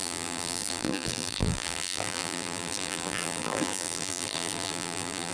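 Handling noise: a few irregular knocks and clicks with some rustling, the loudest a sharp knock about half a second in, over a faint steady hum.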